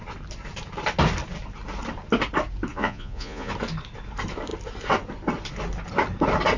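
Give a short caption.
A cat eating soft mousse-textured wet food from a plate.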